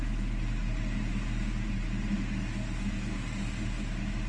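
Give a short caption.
A steady low mechanical hum with a few held low tones running underneath.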